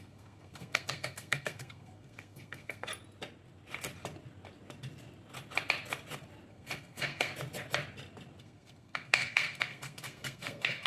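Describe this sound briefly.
Kitchen knife chopping fresh dill leaves on a wooden cutting board.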